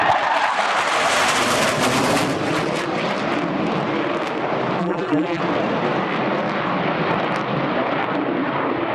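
Jet noise from a delta-wing jet fighter with canards, a Saab JAS 39 Gripen, flying past the crowd. The sound is loudest and hissiest about one to two seconds in, then carries on as a steady roar.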